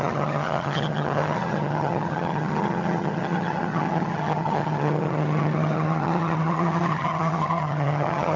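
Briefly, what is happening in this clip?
A pack of banger-racing cars lapping an oval track, several engines running hard together and revving up and down as the cars go round, with tyre squeal at times.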